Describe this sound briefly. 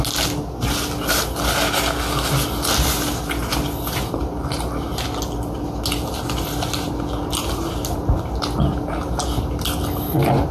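Close-up chewing of a bite of grilled tortilla wrap: soft, irregular mouth clicks and smacks.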